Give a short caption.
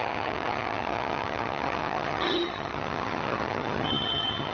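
Heavy city road traffic with buses running past, a steady loud din, broken by several short vehicle horn toots.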